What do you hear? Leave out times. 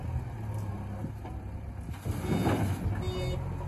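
Heavy diesel engines running.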